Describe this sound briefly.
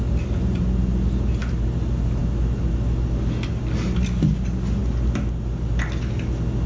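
Light clicks and taps of an infrared thermometer's plastic case being handled and worked apart by hand, over a steady low hum.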